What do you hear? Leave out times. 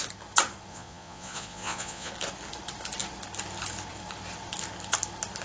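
Plastic toy packaging crinkling and clicking as a small blind basket is handled and opened by hand.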